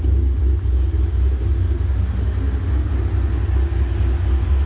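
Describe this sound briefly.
A 2009 Pontiac G8 GXP's 6.2-litre V8, fitted with an F35 camshaft, BBK headers and a Magnaflow mid muffler, idling steadily. Its exhaust gives a deep, loud rumble with no revving.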